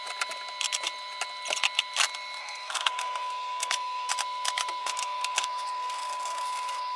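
Drink bottles, cans and snack bars being loaded by hand into the trays and spirals of an open vending machine: irregular clicks and knocks as items are set in, over a steady high whine.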